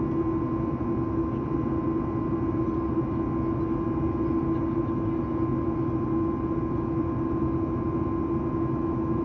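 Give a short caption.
Steady cabin noise of a Boeing 737-800 in flight, heard from inside the cabin: the CFM56-7B turbofan engines hum at a constant pitch, with a fainter higher tone, over a rushing of air.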